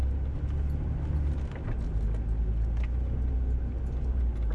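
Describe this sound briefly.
Jeep Wrangler TJ crawling in low range over a rocky 4x4 trail: a steady low engine and drivetrain rumble, with a few short clicks and knocks scattered through it.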